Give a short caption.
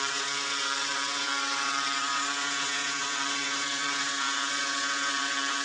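Model airplane diesel (compression-ignition) engine on a bench test stand, running steadily at constant speed, a buzz that holds one pitch.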